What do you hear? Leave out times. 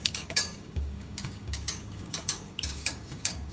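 Many irregular light clicks and taps of a long-handled cat-teaser wand knocking and rattling against the bars of a wire pet cage as it is worked in and out.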